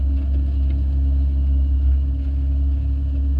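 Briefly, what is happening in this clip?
Small engine of a railroad speeder (track motorcar) running steadily, a low drone with a steady hum.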